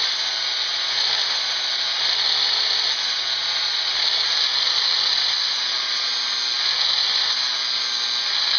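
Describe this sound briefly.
Electric angle grinder with a flap disc grinding down the cast aluminium housing of a Jeep 4.7 throttle body, to clear the intake manifold: a steady high motor whine with a grinding hiss, the pitch wavering slightly as the disc is pressed on the metal.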